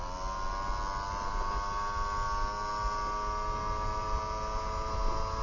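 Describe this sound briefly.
Tuned 50cc two-stroke moped engine (Eurocilindro 50cc cylinder, Dellorto 13/13 carburettor, Leovince handmade exhaust) running at high revs under way.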